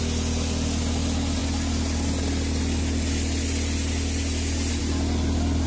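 Tractor-powered wheat thresher running steadily under load, a constant drone of the tractor engine and the thresher's drum, with the rush of straw and chaff being blown out.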